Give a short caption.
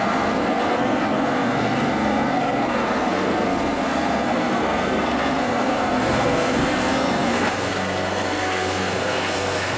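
Airbus AS365 N3+ Dauphin helicopter flying low close overhead: loud, steady rotor and turbine noise. The sound shifts in level and tone a few times.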